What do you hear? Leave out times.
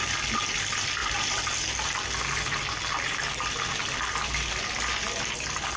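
Chicken pieces deep-frying in hot oil in a wok: a steady sizzling hiss with fine crackles.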